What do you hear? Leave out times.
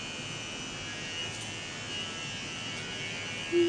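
Cordless electric hair clippers buzzing steadily as they cut a week's growth of short hair from a scalp.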